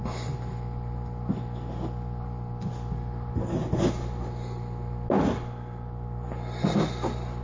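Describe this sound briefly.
Hands working thin sheets of rolled dough on a table: scattered soft pats, rustles and light taps.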